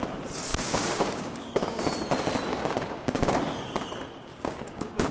cologne, neusserstrasse, agneskirche, platz - Fireworks on New Year's Eve
Fireworks in the night of New Year's Eve, church bells of St. Agnes, people sharing new years wishes